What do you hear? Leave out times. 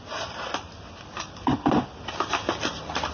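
Scissors snipping the tape on a small cardboard box: scattered light clicks.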